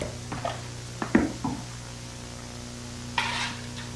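A few light knocks and clicks in the first two seconds and a short rustle or scrape near the end, from an electric guitarist handling his guitar and gear. A steady electrical hum runs underneath.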